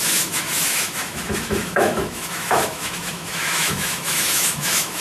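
Paintbrush swishing varnish onto bare pine bed-frame rails in quick, even strokes, about three a second. Two sharp taps stand out about one and a half and two and a half seconds in.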